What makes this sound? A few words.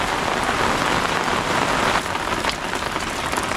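rain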